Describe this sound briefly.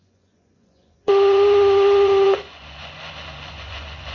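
Fire and EMS dispatch alert tones over a Baofeng BF-F8HP Pro handheld radio's speaker.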